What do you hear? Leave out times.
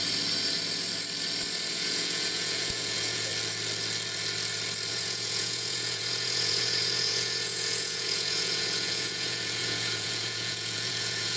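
CNC mill spindle running with a steady high whine as its cutter machines a Stone Hopea burl wood ring blank held in the rotary fourth axis.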